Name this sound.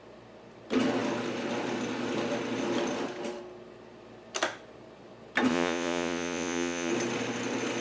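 lathe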